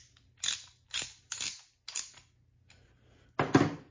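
Small metal parts clicking sharply about twice a second as hands work a wired metal bracket apart, then a louder quick double knock near the end.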